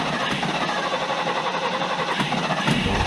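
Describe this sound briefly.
Starter cranking the 1974 Ford F-350's 390 V8, which turns over without starting.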